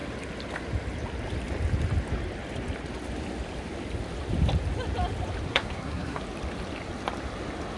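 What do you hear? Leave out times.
Shallow river water trickling over a stony riverbed.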